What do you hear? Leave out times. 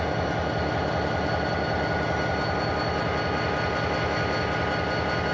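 EMD DDM45 diesel-electric locomotive's engine running close by.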